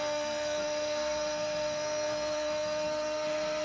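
A football commentator's long goal cry, 'goooool', held on one steady high note without a break.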